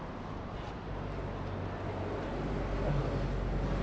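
Street traffic noise: a motor vehicle's engine running close by, a steady low rumble that grows slightly louder in the second half.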